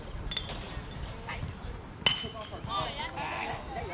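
A metal baseball bat pings sharply as it strikes the ball about two seconds in, the ring lingering briefly. Right after it, spectators shout and cheer.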